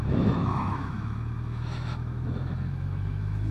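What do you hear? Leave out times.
BMW K1200 motorcycle's inline-four engine running steadily on the move, growing gradually louder.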